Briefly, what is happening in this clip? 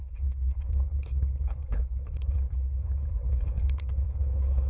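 Wind buffeting a GoPro's microphone on a moving road bike, a loud steady low rumble with tyre and road noise under it. Scattered sharp clicks and rattles from the bike, and a few short high pings.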